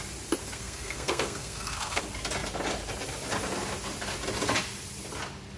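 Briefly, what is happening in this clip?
A steady hiss.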